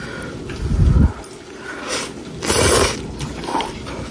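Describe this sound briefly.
Close-miked mouth sounds of a person chewing and biting food, with small wet clicks.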